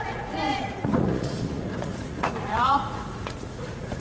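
A few sharp stamps and slaps from a wushu broadsword routine, the sharpest about two and a half seconds in, with short shouted calls around them.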